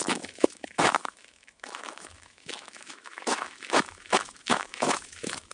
Footsteps - Exterior - various steps, stumble, stops, dirty, stony path
I had a walk outside during the day, I tried to denoise the mainstreet that is a couple of hundred meters away as goog as possible.
Recorded with Behringer B-2 Pro.